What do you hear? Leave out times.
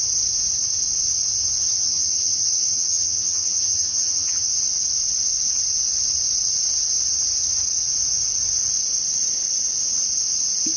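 Forest insects chirping in one steady, high-pitched chorus that never lets up.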